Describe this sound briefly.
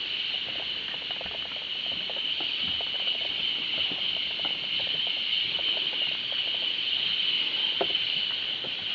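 A steady high-pitched drone of rainforest insects, with footsteps knocking irregularly on the boardwalk.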